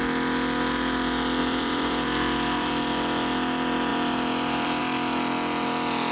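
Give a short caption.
Farm tractor diesel engine run flat out under load, pulling a weight-transfer sled.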